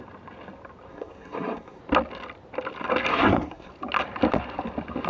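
Irregular scraping, rustling and knocks from a climber moving about in a eucalyptus, gear and bark rubbing close to the microphone. The sound cuts out sharply for a moment near the end.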